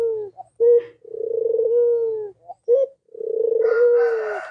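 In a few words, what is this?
dove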